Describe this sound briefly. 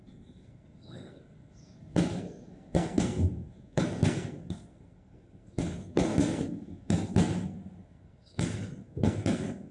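Boxing gloves punching a hanging heavy bag.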